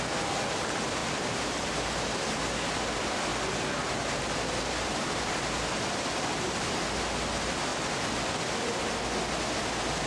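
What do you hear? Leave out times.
Steady rushing of running water in a swimming pool, an even hiss that does not let up.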